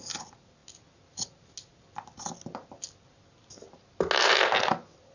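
Small plastic Littlest Pet Shop figurines being handled on a tabletop: scattered light clicks and taps as they are picked up and set down, with a louder half-second rustle about three-quarters of the way in as a figure is grabbed.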